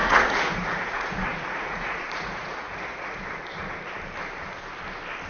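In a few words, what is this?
audience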